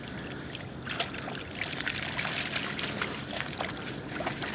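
Water lapping and trickling: a faint, steady splashing with many small ticks starting about a second in.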